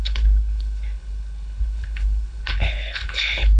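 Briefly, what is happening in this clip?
Footsteps on a wooden floor and the clicks of a wooden door being opened.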